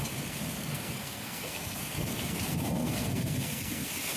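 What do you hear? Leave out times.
Rain falling steadily through a thunderstorm, with thunder rumbling low underneath.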